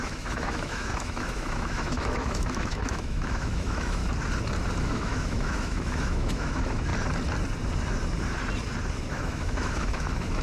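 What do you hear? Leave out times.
Mountain bike riding fast down a dirt downhill trail: a steady rolling rumble from the tyres and bike, with occasional sharp knocks as it hits rough ground.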